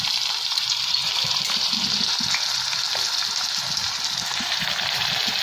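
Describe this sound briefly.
Chopped seasoning sizzling steadily in hot oil in a metal wok.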